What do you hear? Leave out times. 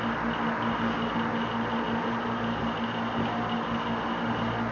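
Steady electrical hum and hiss of room noise, with faint taps and scratches of a marker drawing on a whiteboard and a couple of soft clicks.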